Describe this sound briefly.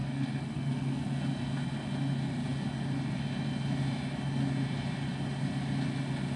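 New Holland CX8070 combine harvester running steadily while cutting barley: its engine and threshing machinery make a constant low drone with steady high whining tones over it.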